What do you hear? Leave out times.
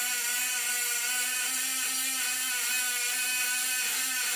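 Robot-guided MIG welding arc running continuously on an aluminium radiator: a steady buzz with a hiss over it.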